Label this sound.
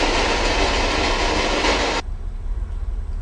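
static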